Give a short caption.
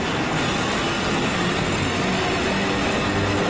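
Steady, loud rumble and hiss of an elevated BTS Skytrain station, with faint steady whining tones in it and no breaks.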